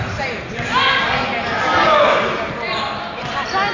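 Players shouting as a dodgeball game opens, with balls thudding and bouncing on a hardwood sports-hall floor, several sharp impacts through the shouts.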